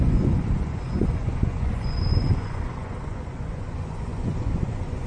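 Outdoor urban background noise, mostly a low rumble, with a thin high tone coming and going in the first half.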